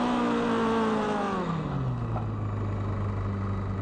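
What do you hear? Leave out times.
Motorcycle engine at high revs, its pitch easing down as the bike slows.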